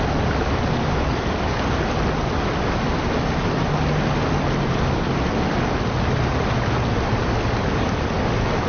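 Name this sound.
stream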